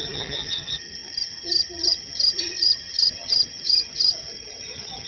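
Crickets calling at night: a steady high trill under a pulsing chirp. From about a second in, a louder chirp repeats about three times a second for some three seconds. Faint distant voices and a single low thump near the end.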